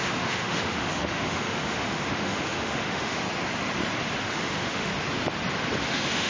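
Steady rushing noise of ocean surf and wind on the microphone, with a single faint click about five seconds in.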